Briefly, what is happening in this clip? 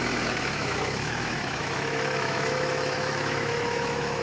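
LS R4047 compact tractor's 47-horsepower diesel engine running steadily.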